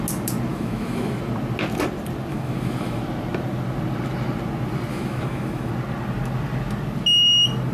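MKS TFT32 3D-printer display board's buzzer giving one short, high beep near the end as the board is powered up and starts booting. Before it come a few faint clicks and a sharper click about one and a half seconds in as the board is handled.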